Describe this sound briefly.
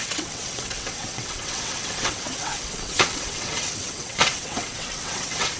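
Asian elephants feeding on cut plant stalks: irregular sharp cracks and crunches as stalks snap and dry litter rustles underfoot, over a steady high-pitched hiss.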